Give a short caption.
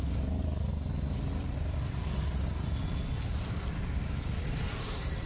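Busy road traffic around an open horse-drawn carriage: a steady mix of car and motorbike engines and tyre noise with a heavy low rumble.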